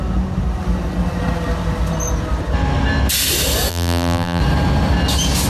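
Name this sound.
passenger train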